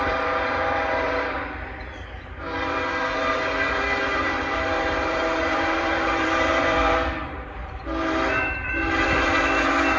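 Diesel locomotive air horn sounding a chord of several notes as the train approaches: two long blasts, a short one, then a long one, the standard grade-crossing warning. A low rumble of the train runs underneath.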